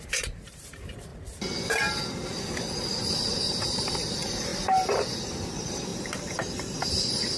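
A few sharp clinks and knocks, two of them ringing briefly like dishes or utensils touching, over a steady high chirring of insects that comes in about one and a half seconds in.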